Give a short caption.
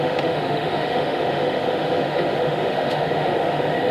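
Steady engine and cabin noise inside a highway coach moving slowly through city traffic, with a steady hum and a few faint clicks.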